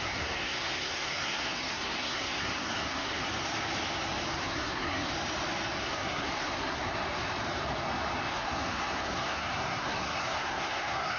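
Boeing 737-700's CFM56-7B turbofan engines at taxi power as the jet rolls past close by: a loud, steady jet rush with a faint high whine.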